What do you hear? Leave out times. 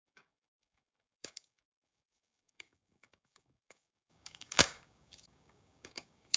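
Hard plastic Lego parts of a brick-built mech clicking, snapping and rattling as they are handled and fitted together by hand. The clicks come in clusters.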